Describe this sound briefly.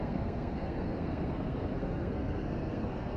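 Steady rushing of fast-flowing river water below a dam outflow.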